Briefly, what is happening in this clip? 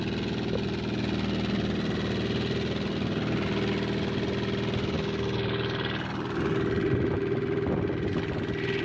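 A fishing boat's engine running steadily while trolling, a constant drone with a strong low hum, over the rush of water along the hull.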